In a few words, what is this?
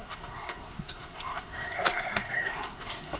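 rooster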